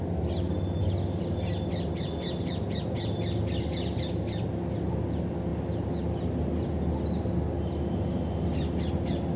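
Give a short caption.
Birds calling and chirping in bursts over a low rumble from a WAP7 electric locomotive and its train approaching in the distance.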